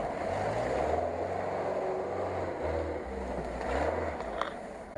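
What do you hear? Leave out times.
UAZ off-road vehicle engines, a UAZ-452 and a UAZ-469, revving up and down as they crawl through mud and ruts, the engine pitch rising and falling again and again.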